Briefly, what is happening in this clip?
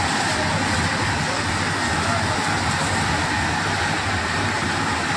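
Steady rushing noise of fire hoses spraying water and foam onto a burning power transformer, with a low steady hum underneath.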